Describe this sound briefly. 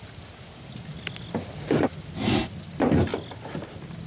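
Crickets chirping in a steady, rapidly pulsing trill that breaks off now and then.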